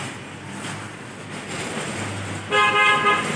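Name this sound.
car horn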